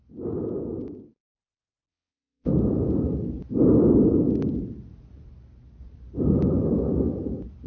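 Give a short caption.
Lung sounds heard through a stethoscope on the back.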